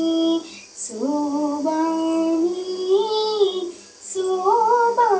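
A girl singing solo without accompaniment: long held notes with slow, ornamented glides, sung in three phrases with short breaths between.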